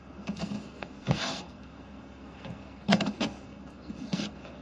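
A hand pressing and rubbing along a hard plastic door panel insert, giving a few light clicks and a short rub, with a quick cluster of clicks about three seconds in. The insert is being pressed to check whether its silicone has held it down.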